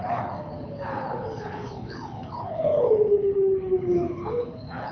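Dog vocalising in excitement: a few short calls, then one long drawn-out howl that falls steadily in pitch, and a brief call near the end.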